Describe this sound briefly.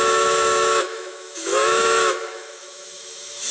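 Chime steam whistle on a steam manifold, blown in about nine blasts, long and short, each sounding a chord of several notes.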